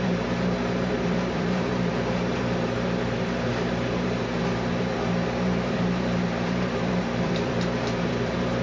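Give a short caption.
Steady hum of an electric fan running at a constant level.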